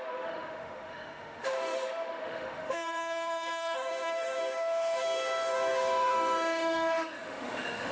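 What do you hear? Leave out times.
Horn of a Norfolk Southern PR43C locomotive sounding a multi-note chord in the grade-crossing pattern: long, long, short, long, a horn that sounds like a Nathan K3LA. After the last blast the locomotives pass close by with loud engine and wheel noise and rail clatter.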